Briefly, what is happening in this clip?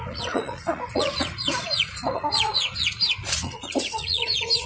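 Young chickens clucking, with quick trains of short, high chirps, as they peck at hand-fed grass.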